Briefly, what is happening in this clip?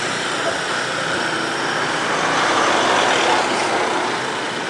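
Steady street-traffic and road noise picked up while riding an electric kick scooter through city traffic.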